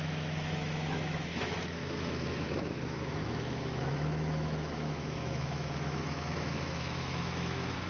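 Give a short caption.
Mahindra 555 DI tractor's diesel engine running hard while hauling a loaded trolley of mud.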